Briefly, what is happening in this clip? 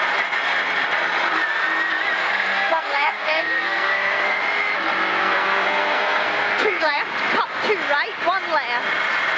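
Rally car engine heard from inside the cabin at stage pace, revving up through the gears and dropping back at each shift, over steady road and tyre noise with a constant high whine.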